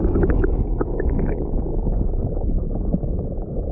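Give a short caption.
Rushing river water hissing evenly.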